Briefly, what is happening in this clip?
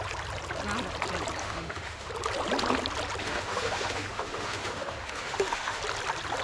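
Shallow river current flowing and rippling past, a steady rushing of water.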